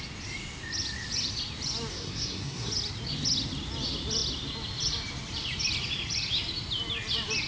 Dennevy, France - French rural landscape
What is the typical sound of a french rural landcape ? Immediatly, I think about a small Burgundy village. It's probably an Épinal print, but no matter. Beyond the stereotype, for me it's above all sparrows, Eurasian collared doves and if summer, a lot of Common Swifts shouting in the sky. Also, it's distant bells, old mobylettes and cycles bells. As countryside, it's often very nag, I let the 4 minutes of mower at the beginning. At the end of the recording, a boat called Adrienne is passing by on the Burgundy canal. The bridge is very small for the boat, thus craft is going extremely slowly.
16 June